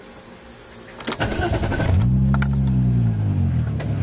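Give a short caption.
Keys jangling and clicking at the ignition.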